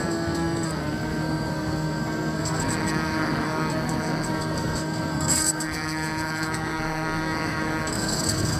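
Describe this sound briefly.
Brushless electric motor and propeller of a foam RC model plane running at steady cruise throttle, heard from the onboard camera as a steady whine.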